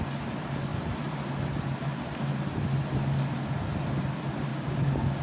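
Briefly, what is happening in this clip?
A steady low mechanical hum with an even rushing air noise, of the kind a running electric fan makes.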